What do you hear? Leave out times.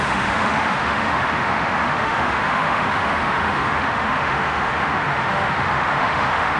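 Steady road traffic noise: a constant wash of passing cars, with lower engine rumble coming and going.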